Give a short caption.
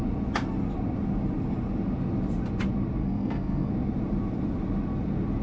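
Steady cabin noise of an Airbus A330-300 in descent: the jet engines' drone and the rush of air past the fuselage.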